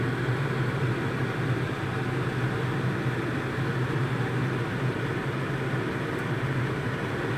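Soup at a rolling boil in a steel pot, bubbling steadily over a constant low hum.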